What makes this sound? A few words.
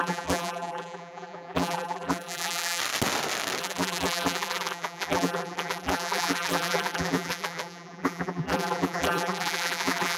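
fireworks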